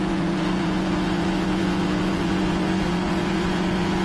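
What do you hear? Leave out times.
Powered parachute's engine and pusher propeller running steadily at flight power.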